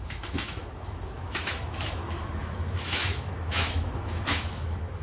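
Handling noises from sign-fitting work: a run of short scrapes and rustles, then a sharp knock near the end, over a steady low hum.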